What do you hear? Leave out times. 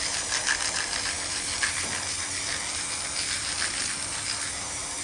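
Aerosol spray paint can hissing steadily as black paint is sprayed in long, near-continuous passes.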